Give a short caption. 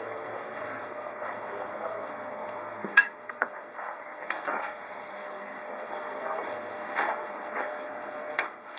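Steel tongs and a knife clinking and scraping on a barbecue hotplate, in scattered strokes, over a steady sizzle of beef cooking.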